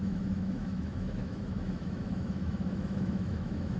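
Steady low rumble of a car, its engine and road noise running on evenly with a constant low hum.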